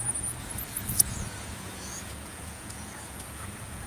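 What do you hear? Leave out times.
Marmosets giving thin, very high-pitched whistling calls, a few short gliding whistles, over a steady low rumble.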